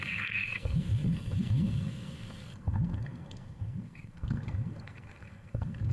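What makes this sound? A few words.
underwater water noise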